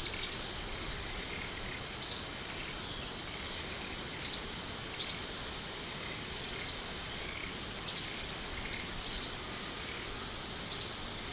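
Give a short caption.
Birds chirping.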